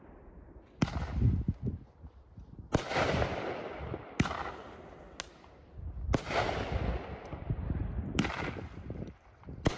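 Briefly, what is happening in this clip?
Pyrology No. 2 consumer firework cake by OMG Fireworks firing a volley of aerial shots.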